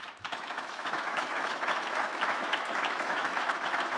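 Audience applauding, swelling within the first half second and then holding steady.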